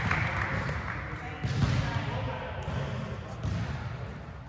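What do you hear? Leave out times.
A volleyball being hit and bouncing on a hardwood gym floor.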